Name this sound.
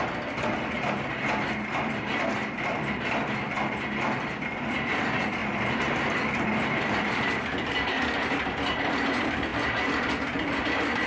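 press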